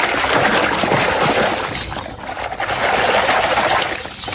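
Soapy water sloshing and splashing in a plastic basin as a hand vigorously scrubs a plastic toy gun under the foam. The churning is continuous, easing briefly midway and again near the end.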